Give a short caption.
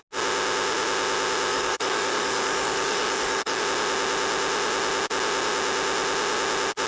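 Thousands of overlaid copies of the 'I'm Peppa Pig' voice clip merged into one steady, dense drone with no words left to make out.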